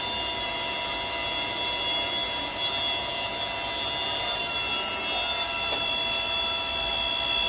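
Fan of a Kaleido M10 Sniper Pro electric coffee roaster running steadily to cool the freshly dropped beans: an even whirr with several high whining tones, which shift slightly about halfway through.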